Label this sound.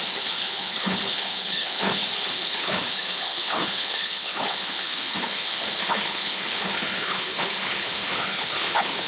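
steam locomotive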